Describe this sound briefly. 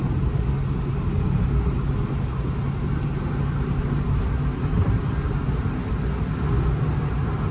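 Honda City's 1.5-litre four-cylinder petrol engine running at sustained high revs at highway speed, heard inside the cabin over road and tyre noise.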